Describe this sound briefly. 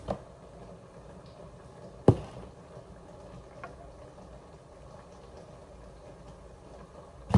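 Knocks and clicks from a selfie stick being handled and adjusted: four sharp ones, well spaced, the first a short cluster, over a faint steady hiss.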